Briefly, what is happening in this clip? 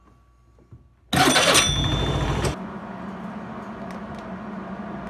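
Electric arc welder laying short tack welds.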